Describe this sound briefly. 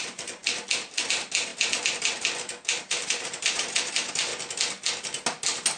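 Brother-built Sears Achiever manual portable typewriter being typed on: rapid runs of key and typebar strikes with a few short pauses.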